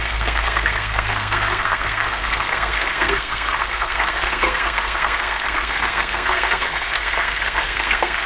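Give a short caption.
Batter-coated oysters deep-frying in a pan of oil as oyster tempura: a steady sizzle with a few faint clicks.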